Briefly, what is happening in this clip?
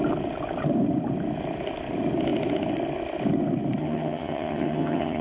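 Muffled underwater sound picked up by a submerged camera.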